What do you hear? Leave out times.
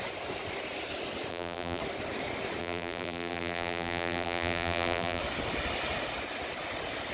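Small waves breaking and washing up on a sandy beach.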